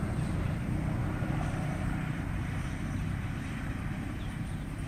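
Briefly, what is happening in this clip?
Steady low rumble.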